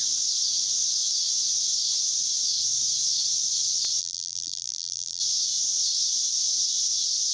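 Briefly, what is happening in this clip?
A steady, high-pitched chorus of insects buzzing without a break.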